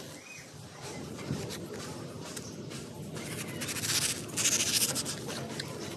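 Knife cutting into the skin and flesh of a whole mango: faint scratchy slicing strokes, with a louder scraping stretch about three and a half to four and a half seconds in.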